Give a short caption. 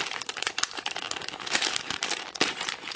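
My Little Pony blind-bag foil packet crinkling and tearing as it is ripped open by hand.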